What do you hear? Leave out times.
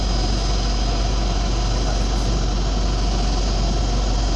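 Engine of an aircraft pushback tug idling: a loud, unchanging drone with a deep hum underneath and several steady high whining tones.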